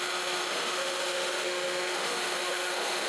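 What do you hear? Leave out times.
MPCNC Primo CNC router milling a wooden sheet: the spindle runs steadily with a whine while its small bit cuts a circle. The higher cutting hiss grows and fades in patches as the tool moves along its path.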